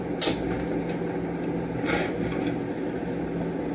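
A single sharp click or knock about half a second in, over a steady mechanical hum; a fainter scrape or rustle follows about two seconds in.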